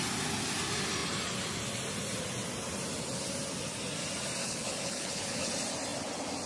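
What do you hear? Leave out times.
A-10C Thunderbolt II jets taxiing, their two General Electric TF34 turbofan engines giving a steady rushing noise with a faint whine.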